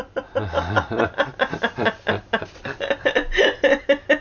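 People chuckling and laughing in a string of short laughs.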